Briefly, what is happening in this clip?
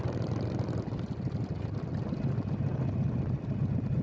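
Harley-Davidson Sportster V-twin motorcycle engines running steadily under way, loud and close from the rider's own bike.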